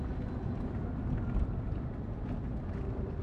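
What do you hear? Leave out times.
Trike on the move.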